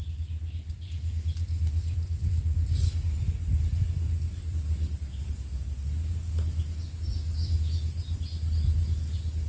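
Low, fluttering rumble of wind on the microphone, with faint high chirps near the end.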